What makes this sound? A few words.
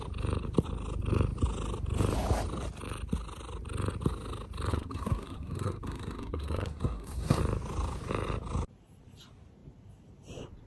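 cat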